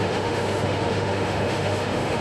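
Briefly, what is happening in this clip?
Metal lathe running with flood coolant, cutting a small countersunk screw blank.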